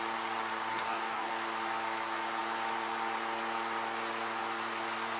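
Home-built 12 V cooler running, its small DC motors giving a steady hum with several tones over a steady hiss.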